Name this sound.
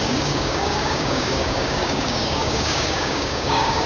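ambient noise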